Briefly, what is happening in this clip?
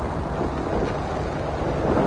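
Car driving on a snowy mountain road.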